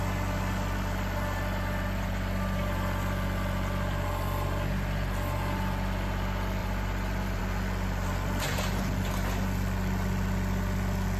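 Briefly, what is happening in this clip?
Kubota L3901 tractor's three-cylinder diesel engine running steadily while its loader grapple works a log.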